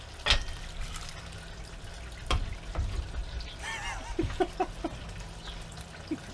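Hot oil bubbling steadily in a pot fish fryer, with two sharp clicks about a half and two and a half seconds in and a few short vocal sounds in the middle.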